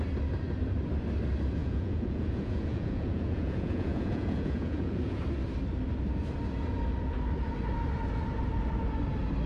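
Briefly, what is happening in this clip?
A CSX manifest freight train's cars rolling past at close range: a loud, steady rumble of steel wheels on rail with a regular clickety-clack.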